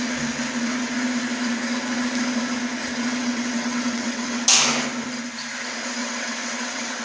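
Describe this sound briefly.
Electric hoist motor running with a steady, strong hum as it lifts the inner liner out of a carbonization furnace.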